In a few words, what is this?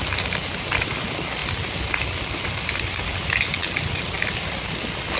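banana leaf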